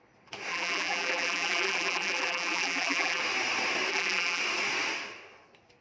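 Hand-held hair dryer switched on about half a second in, blowing steadily, then switched off near the end and fading out as its motor runs down.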